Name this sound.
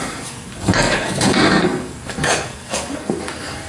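impact wrench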